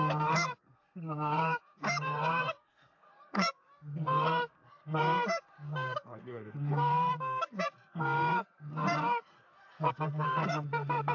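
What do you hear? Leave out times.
Goose calling.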